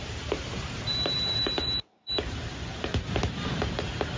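Aerial fireworks going off: a string of sharp bangs over a steady low rumble. A steady high-pitched tone sounds for about a second, and the sound cuts out briefly about two seconds in.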